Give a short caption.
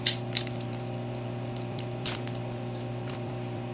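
Plastic wrapping on a new phone crinkling and rustling as it is handled. A few short, sharp crackles come at uneven intervals over a steady low hum.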